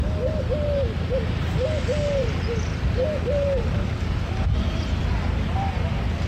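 A bird cooing: a series of short low notes, often in pairs, that stops about three and a half seconds in, over a low steady rumble, with a single soft thump a second later.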